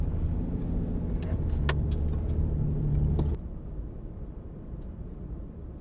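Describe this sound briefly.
Vehicle engine and road noise inside the cabin while driving, a steady low rumble with scattered clicks and knocks.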